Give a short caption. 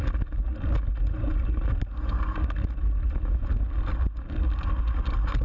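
Wind buffeting the microphone of a handlebar-mounted camera on a mountain bike descending a dirt singletrack, with scattered rattles and knocks from the bike over bumps in the trail.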